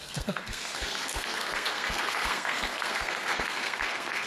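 Audience applauding: dense clapping that starts suddenly and carries on steadily, with low thuds about three times a second from a clap close to the microphone.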